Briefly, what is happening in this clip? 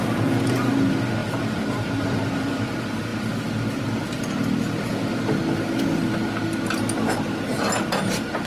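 Metal tools and steel gearbox parts clinking and knocking now and then.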